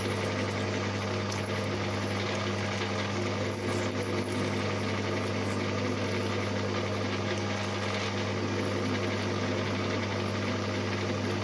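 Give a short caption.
Maximat metalworking lathe running steadily at about 240 rpm while a parting tool is fed slowly into the spinning workpiece, a constant motor and gear hum.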